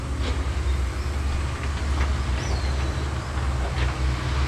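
Caterpillar 320D hydraulic excavator's six-cylinder diesel engine running steadily as the machine works and swings its boom, a continuous low drone with a few faint knocks.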